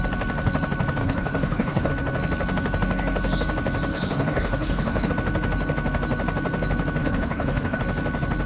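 Quadcopter drone's propellers running in flight: a fast, even buzz of rotor pulses with a steady high motor whine over it.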